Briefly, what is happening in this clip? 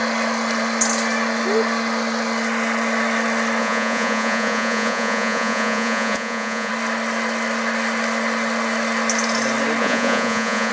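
Hot-air popcorn maker, used as a coffee roaster, running steadily mid-roast: a constant motor hum under the rushing of its fan's hot air.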